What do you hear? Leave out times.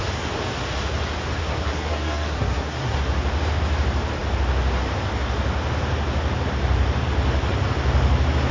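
Wind buffeting the microphone over the rush of a flooded river.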